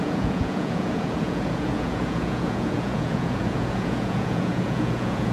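Carpet-drying air movers running together with a drying unit: a steady rush of blown air over a low hum. They are drying out flood-soaked floors.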